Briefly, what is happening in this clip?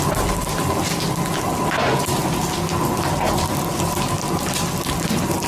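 Burning laptop crackling and snapping in open flames.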